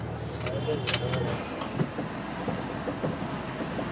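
An old, worn-out minibus driving along, heard from inside the cabin: a steady engine hum under road noise.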